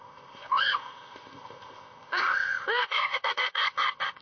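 A short rising cry about half a second in, then a loud burst of rapid high-pitched laughter, over faint splashing from a boy who has broken through thin pond ice into the water.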